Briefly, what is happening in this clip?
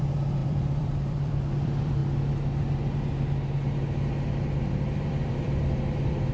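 Road and engine noise inside a pickup truck's cab while driving on a highway: a steady low drone over a rumble.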